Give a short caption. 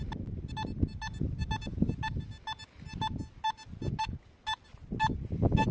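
Nokta Makro Simplex metal detector giving short, repeated beeps at one pitch as its coil sweeps over the ground, the signal of a metal target.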